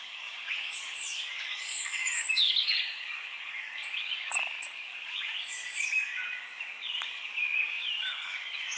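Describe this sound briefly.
Many songbirds singing and calling together, with high chirps and quick rising and falling whistles throughout.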